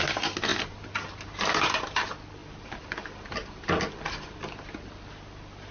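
Rustling and clicking of clear plastic zip cash envelopes in a ring binder being handled and opened as banknotes are taken out, busiest in the first two seconds, with another sharp click about four seconds in.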